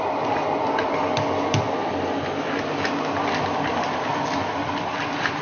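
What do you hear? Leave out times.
Model ALe 803 electric railcar running along the track, its sound decoder playing an electric railcar's running sound. A steady hum with a held tone carries through, with scattered small clicks from the wheels on the rails.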